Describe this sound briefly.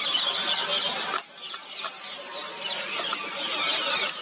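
Outdoor ambience: a dense mix of rapid high chirps and sharp clicks.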